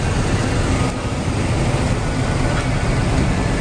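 Diesel engine of a double-decker coach running steadily as the bus pulls away slowly at low speed.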